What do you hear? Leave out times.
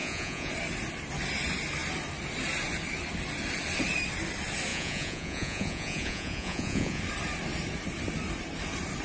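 A loaded freight train's boxcars rolling past on steel wheels.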